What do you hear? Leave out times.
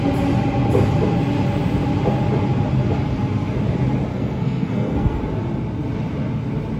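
Sydney Trains Waratah Series 2 (B-set) electric train pulling out of an underground platform and accelerating, its traction motors whining in a tone that climbs slowly in pitch over a steady rumble.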